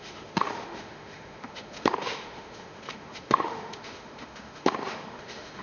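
Tennis ball struck by rackets in a rally: four sharp hits, about one every second and a half.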